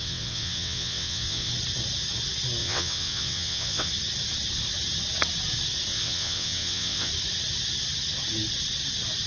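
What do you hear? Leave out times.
Steady high insect drone, with a low rumble underneath and a few faint sharp clicks scattered through it.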